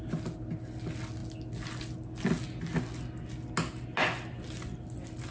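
A spoon stirring chicken salad with mayonnaise in a glass bowl: soft wet squishing with a few light knocks of the spoon against the bowl, the sharpest about three and a half seconds in.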